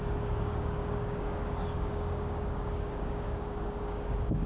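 Class 196 diesel multiple unit idling: a steady low engine rumble with a constant hum. A sharp thump near the end.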